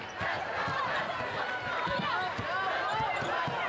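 Basketball sneakers squeaking on a hardwood court in many short chirps, with a basketball bouncing during live play.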